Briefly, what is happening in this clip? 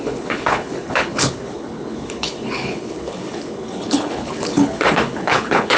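Thick coconut-based curry gravy coming to the boil in a metal kadai, with irregular pops of bursting bubbles over a low simmering hiss.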